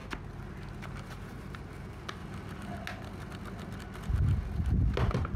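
Handling noise from a cordless-tool battery pack as its terminals are probed: a few separate clicks, a low rubbing about three and a half seconds in, then a quick run of sharp plastic clicks and taps near the end.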